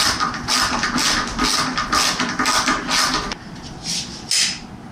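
A hand tool being turned at a mountain-bike wheel's hub, making a short, sharp rasping click about twice a second. The clicks stop about three and a half seconds in, and one sharp click follows near the end.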